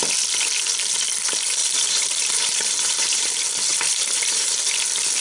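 Braising steaks searing in hot melted lard in a Ninja Foodi pot on the high sear setting: a steady sizzle with scattered crackles as the fat spits.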